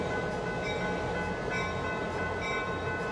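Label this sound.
locomotive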